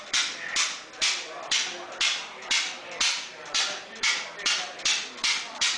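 Reproduction 1883 Daimler single-cylinder hot-tube gasoline engine running, each firing a sharp exhaust beat, evenly paced a little over two a second.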